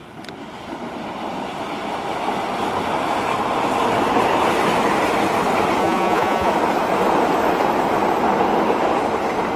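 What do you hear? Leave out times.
Passenger train hauled by a diesel-electric locomotive passing.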